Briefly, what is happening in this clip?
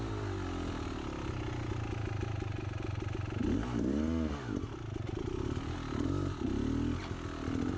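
Beta X-Trainer two-stroke enduro motorcycle engine running at low speed through a rock garden, with repeated short throttle blips that rise and fall in pitch, in clusters throughout.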